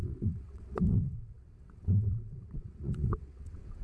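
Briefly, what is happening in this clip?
Uneven low rumbling and buffeting of water and wind noise on a small boat's microphone.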